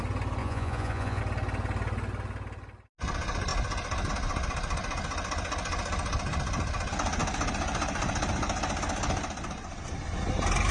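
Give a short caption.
Engine running steadily, in several stretches cut together.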